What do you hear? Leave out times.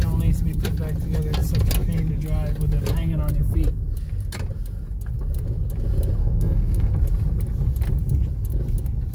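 Inside a Toyota Camry on the move.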